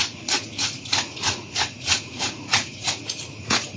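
Hand-held pepper mill grinding black peppercorns over a pan: a faint, even run of short grinding clicks, about four a second.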